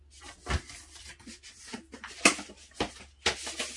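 Cardboard gatefold LP jacket and paper inner sleeves being handled: irregular rustling and scraping with several sharp taps, beginning shortly after a brief quiet moment.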